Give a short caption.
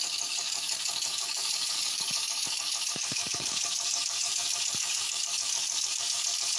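Small vertical model steam engine with a rotary valve running on live steam. A fast, even patter of exhaust beats sits under a steady high hiss of steam.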